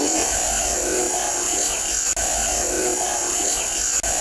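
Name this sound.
recorder hiss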